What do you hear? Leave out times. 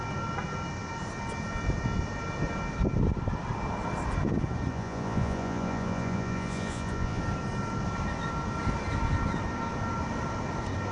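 Double-stack intermodal freight cars rolling past.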